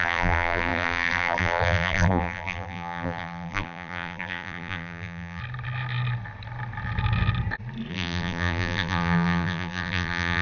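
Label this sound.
underwater boat engine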